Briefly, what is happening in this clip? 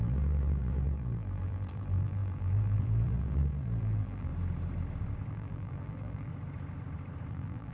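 Four-wheel-drive SUV engine revving up and falling back in repeated surges as it climbs a steep dirt bank under load.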